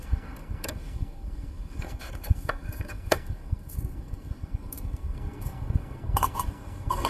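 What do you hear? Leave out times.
Metal camp cookware and utensils clinking and knocking as they are handled.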